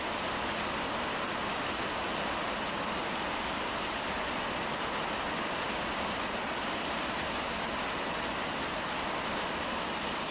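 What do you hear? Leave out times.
Heavy thunderstorm rain pouring steadily, a dense even hiss.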